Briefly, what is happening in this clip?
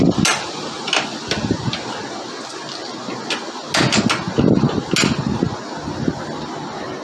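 Sharp metal clicks and clinks of hand work on a motorcycle's rear wheel axle and brake arm, a handful spread through.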